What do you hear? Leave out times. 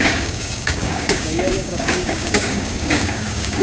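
Plastic candy bag crinkling as sweets are picked out of it by hand.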